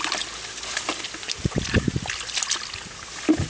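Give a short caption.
Hands sloshing, scooping and splashing through shallow muddy water while groping in the mud for fish: irregular small splashes and slaps.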